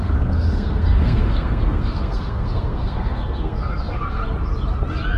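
Many small birds chirping busily over a low, steady rumble of city traffic. Near the end a high, drawn-out call rises and then falls.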